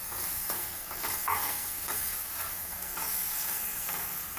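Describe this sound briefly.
Grated ash gourd sizzling in a non-stick frying pan while a spatula stirs freshly added sugar through it.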